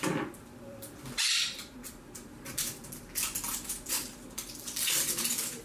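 Crinkling plastic wrapper and handled plastic toy capsule as a blind-bag toy ball is opened by hand, in several short irregular rustling bursts, the loudest just under one and a half seconds in.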